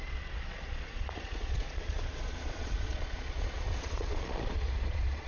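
Jeep Wrangler driving slowly along a grass track, its engine and tyres mixed with a steady low rumble.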